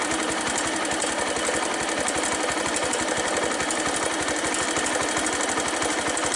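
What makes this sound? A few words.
vehicle engine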